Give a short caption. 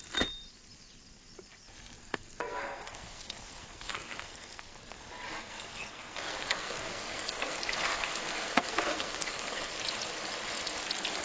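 Potato patties (aloo tikki) deep-frying in vegetable oil in a large kadai.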